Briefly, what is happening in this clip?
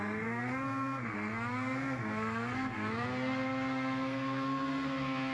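Ski-Doo snowmobile engine with a GGB aftermarket exhaust, held at a steady high pitch under throttle in deep powder, dipping and climbing back again and again as the throttle is let off and reapplied.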